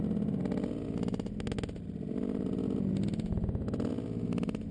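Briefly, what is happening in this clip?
Dirt bike engine running steadily at idle close by, loud and even with no clear revving.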